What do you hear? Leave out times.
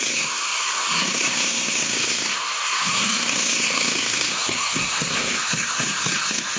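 Electric drill without hammer action grinding a masonry bit through a pressure-treated wood plate into the concrete slab below, running steadily.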